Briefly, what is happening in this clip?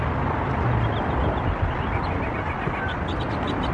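Steady outdoor background hum, like distant traffic, with birds chirping faintly now and then.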